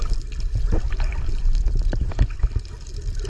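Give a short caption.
Water sloshing and gurgling around a microphone held underwater while snorkeling.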